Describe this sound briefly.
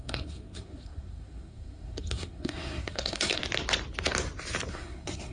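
Crinkling and rustling of thin plastic sleeves as a photocard in a clear sleeve is handled and slid into a binder page pocket.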